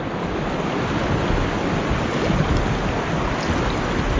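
Whitewater river rapids rushing steadily, with wind buffeting the microphone.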